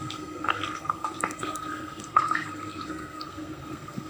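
Metal ladle stirring watery biryani masala with chicken in an open pressure cooker: soft liquid splashes and small clinks, with one sharp clink of ladle against the pot about halfway through.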